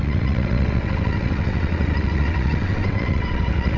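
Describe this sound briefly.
Royal Enfield Shotgun 650's 648 cc parallel-twin engine and exhaust running on the move.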